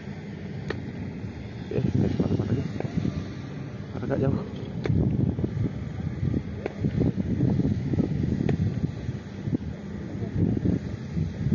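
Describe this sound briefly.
Indistinct voices talking, unintelligible, over steady outdoor background noise.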